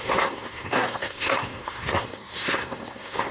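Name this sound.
footsteps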